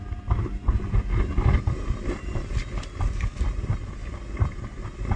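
Hotpoint front-loading washing machine tumbling its load in deep, foamy water, with irregular sloshing and low thuds against the door as the inlet keeps pouring in. The drum is overfilled because the machine is running without its pressure switch.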